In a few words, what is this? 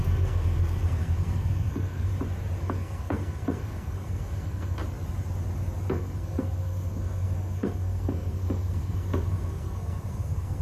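vehicle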